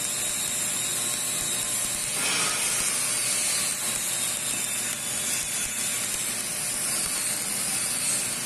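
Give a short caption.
Stick-welding arc burning on a stainless steel electrode (316/309) while laying a fill pass: a steady crackling hiss, broken by a few louder pops from spatter.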